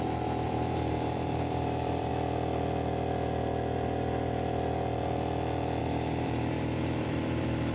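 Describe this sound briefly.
Small boat's outboard motor running steadily at an even speed, close to the camera.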